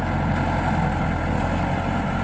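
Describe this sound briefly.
Farm tractor's diesel engine running steadily under load as it drags a tillage implement through a flooded rice paddy.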